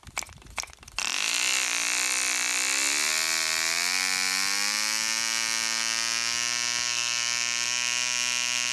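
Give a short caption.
1957 E.D. Bee Mk II 1 cc model diesel engine being hand-started.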